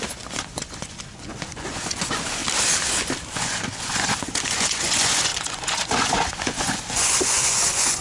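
Fabric and plastic bags rustling and crinkling as hands rummage through a gear bag, with a few light knocks of items against each other.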